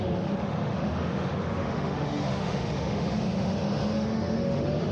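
Pull-start minibike's small engine running steadily under way, a loud, even drone, with other minibike engines mixed in.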